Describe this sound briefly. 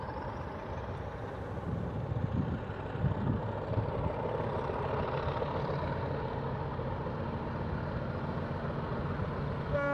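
Class 40 diesel locomotive (English Electric 16-cylinder engine) approaching under power, its engine growing steadily louder as it nears.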